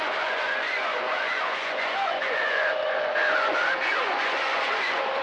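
CB radio receiving an open channel: steady static with faint, garbled distant voices and a few whistling heterodyne tones. The noise starts suddenly and cuts off just after the end.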